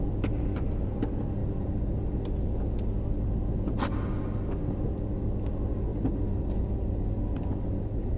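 Steady low background hum, with faint ticks and clicks of stiff copper electrical wires being handled and twisted together by hand and with pliers; one sharper click about halfway.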